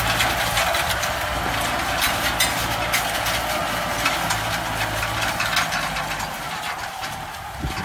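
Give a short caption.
Kubota M6040SU tractor's diesel engine running steadily under load while pulling a disc plough through dry soil, with scattered clicks and knocks.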